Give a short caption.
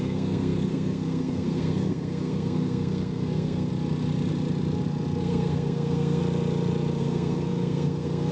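An engine running steadily at a constant speed.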